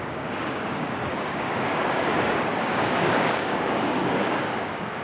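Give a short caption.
Atlantic Ocean surf washing onto a sandy beach.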